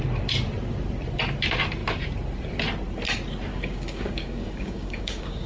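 Small, scattered clicks of snail shells knocking against each other and the metal tray as cooked sea snails are picked up and handled, with a quick run of clicks about a second in and the sharpest click about three seconds in.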